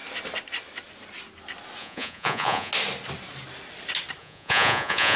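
Scattered clicks and a handful of sharp knocks and clatters in a small tiled room, loudest about two, two and a half, and four and a half seconds in.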